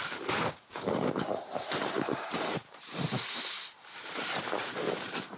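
Snow crunching underfoot and clothing rustling in irregular bursts as a person shifts position and steps back over packed snow.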